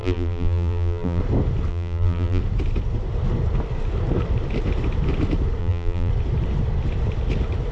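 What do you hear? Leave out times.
Wind buffeting the microphone of a camera carried on a moving bicycle, over a steady rumble of tyres on the path, with occasional light clicks.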